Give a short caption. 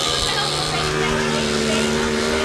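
Small motorcycle engines racing on a grass track.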